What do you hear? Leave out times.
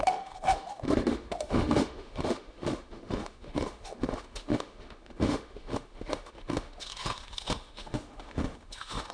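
Crushed ice chunks crunched between the teeth, a rapid run of hard crunches with a few louder bites along the way.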